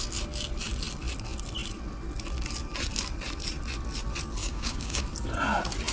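Rapid, repeated scraping strokes, several a second, of a knife scraping scales off a fish.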